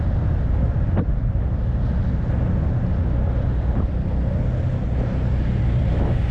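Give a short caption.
Wind buffeting the microphone of a camera moving at inline-speedskating pace: a steady, loud low rush with a few short clicks.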